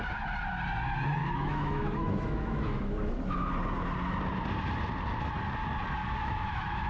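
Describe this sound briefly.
Stock V6 Holden VS Commodore drifting, heard from inside the cabin: the rear tyres squeal steadily while the engine revs rise and fall. The squeal breaks off briefly a few times.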